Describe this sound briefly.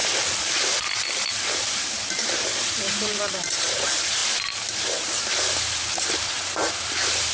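Small prawns sizzling as they fry in hot oil in a metal karahi, stirred with a metal spatula that scrapes and clicks against the pan.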